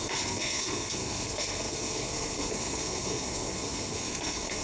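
Ground beef sizzling in a pot on the stove: a steady frying hiss, with a few short scrapes and knocks of a utensil against the pot.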